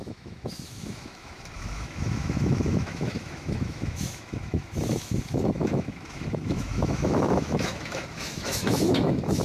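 Dump truck's diesel engine running under load, surging up and down, as the hydraulic tipper holds the bed raised and a load of earth slides out of the tipped body.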